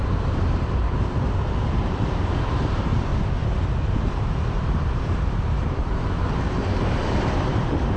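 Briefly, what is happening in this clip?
Steady wind noise rushing over a GoPro's microphone on a moving motorbike, mixed with the rumble of the bike's engine and tyres on the road.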